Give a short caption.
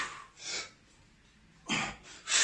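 A man's hard, forceful breathing under exertion, in a steady rhythm: a few short breaths.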